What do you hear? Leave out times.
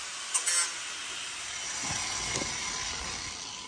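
A power tool cutting a section out of a metal bracket.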